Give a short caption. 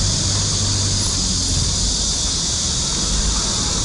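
A steady, loud high-pitched chorus of cicadas, over low street rumble and faint voices of passers-by.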